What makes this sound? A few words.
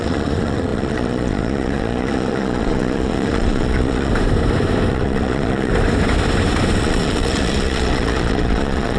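combine harvester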